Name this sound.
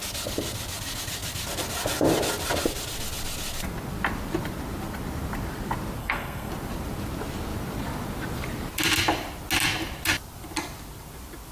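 cloth rubbing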